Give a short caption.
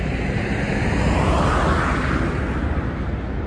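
Street traffic noise.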